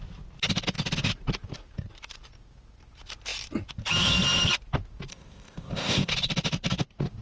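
DeWalt cordless drill driving screws through cabinet face frames in three short bursts: two rattling, rapidly clicking runs and a brief steady high whine between them.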